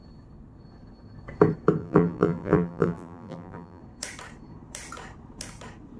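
A quick run of about six clicks from a wireless remote control's buttons being pressed, followed by a few fainter, sharper clicks.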